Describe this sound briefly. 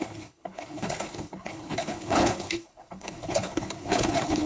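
Domestic sewing machine with a button-sewing foot stitching zigzag in place through a button's holes, run slowly on the foot pedal: rapid needle ticks in short runs, a brief pause.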